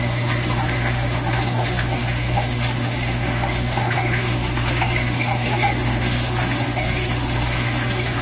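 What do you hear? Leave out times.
Aquarium water bubbling and trickling steadily, from the tank's filter and air bubbler, over a steady low hum.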